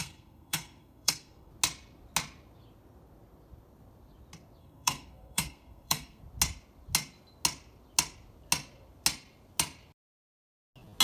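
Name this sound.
hand tool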